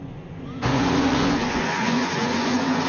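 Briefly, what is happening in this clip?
A stock race car's engine and squealing tyres as it skids and turns, heard in several loud edited stretches that start and stop abruptly.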